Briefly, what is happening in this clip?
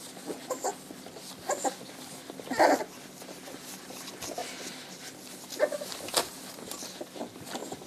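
Newborn puppies nursing from their mother, with small squeaks, grunts and suckling sounds and rustling of bedding.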